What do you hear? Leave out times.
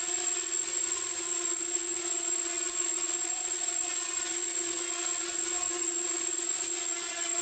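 250-size racing quadcopter hovering on 5-inch RPG 5030 propellers: a steady buzzing drone from its four motors and props, with a thin high whine over it.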